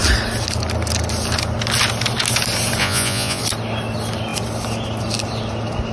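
Glossy catalog pages being handled and turned by hand: soft paper rustling with a few short crisp clicks, over a steady low background hum.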